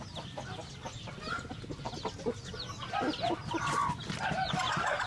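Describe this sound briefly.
Free-range native chickens clucking and calling.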